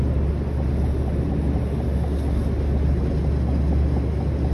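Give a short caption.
Electric potter's wheel motor running with a steady low hum while wet clay is centered on the spinning wheel head.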